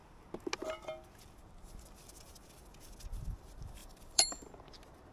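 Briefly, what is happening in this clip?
Small metal parts of a sewer inspection camera clinking as they are handled and fitted.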